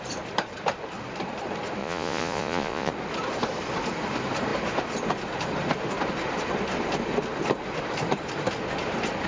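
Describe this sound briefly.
Wheels of a narrow-gauge goods wagon rolling downhill on the rails, heard close up from beneath the wagon: a steady rumble with rapid, irregular clicks and knocks from wheels and rail joints.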